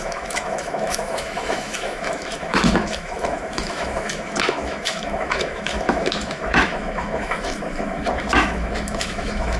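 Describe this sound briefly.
Someone eating: chewing, with many small clicks and taps of fingers and utensils against a metal pan and food containers.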